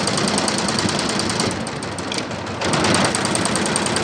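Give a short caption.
Multi-needle computerized embroidery machine running, its needles stitching in a fast, even mechanical rhythm.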